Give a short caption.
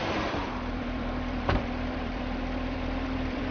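2016 Chevrolet Corvette Stingray's 6.2-litre V8 revving and accelerating, its pitch climbing and dropping again and again as the car is driven.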